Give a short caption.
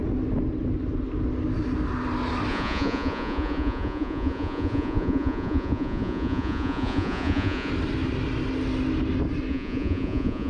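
Motorbike engine running at a steady cruising speed, with a constant hum and a low rumble of wind on the microphone.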